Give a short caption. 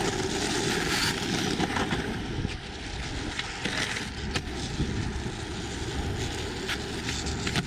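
Skateboard wheels rolling over rough asphalt and brick pavers with a steady gritty rumble. Sharp wooden clacks of the board popping and landing from flatground tricks come several times.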